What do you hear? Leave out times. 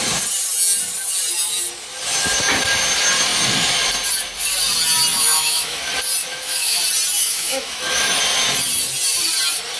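Angle grinder with a cutting disc cutting through a painted metal square tube, the disc's whine rising and falling in pitch as it bites in and eases off over several short passes.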